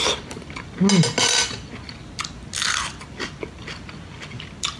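Close-miked eating sounds: a person chewing a mouthful, with a few crunchy bites about a second in and again near three seconds, and small wet mouth clicks between. A brief vocal sound comes just before the first crunches.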